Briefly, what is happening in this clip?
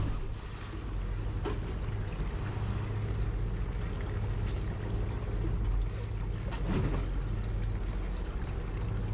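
A boat's engine idling with a steady low hum, while water sloshes along the hull and slaps against it a few times.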